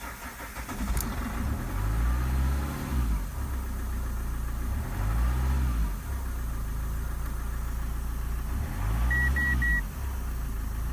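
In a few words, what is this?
diesel engine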